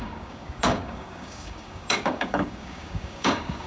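Sharp metal clanks and knocks from the smokebox door of steam locomotive 56548 as its handwheel latch is worked and the door secured: one at the very start, another about a second in, a quick run of several just after two seconds, and one more near the end.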